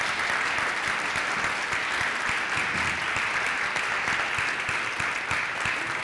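A congregation applauding: many hands clapping in a dense, steady round of applause.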